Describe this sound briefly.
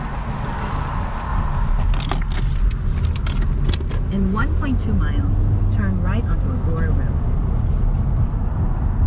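Road noise and wind on the microphone from a moving car.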